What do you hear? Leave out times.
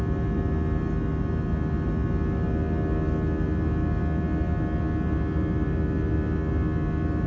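Airbus A320 jet engines and airflow heard inside the cabin during the climb after takeoff: a steady low rumble with several steady tones over it.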